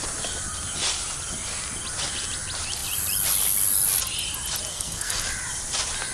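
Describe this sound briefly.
Tropical forest ambience.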